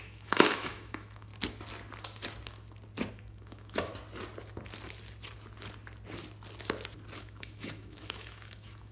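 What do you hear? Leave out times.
Hands kneading, folding and stretching slime mixed with foam beads.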